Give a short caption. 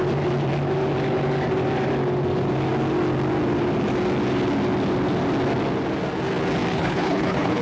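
Several racing speedboat engines running hard at speed together, their overlapping pitches shifting up and down as the boats pass.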